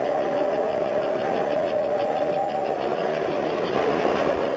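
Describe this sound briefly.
S gauge model trains running on a layout: a steady motor hum and clatter of wheels on the track.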